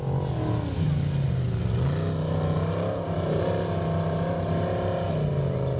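Formula Offroad modified-class buggy's engine revving hard under load on a sand hill, its pitch rising and falling as the throttle is worked, dipping about one and a half seconds in and climbing again.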